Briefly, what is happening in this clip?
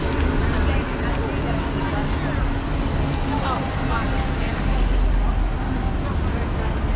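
Busy downtown street ambience: a steady rumble of traffic, including a city bus, with passersby talking along the crowded sidewalk.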